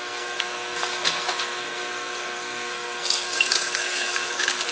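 Old gasoline draining from a lawnmower's plastic fuel tank into a glass jar: a faint trickle of liquid, a little louder near the end.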